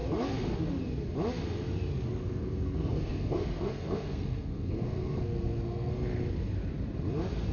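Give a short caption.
Sport-bike engines in a slow-rolling group ride.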